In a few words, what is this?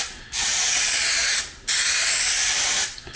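spray can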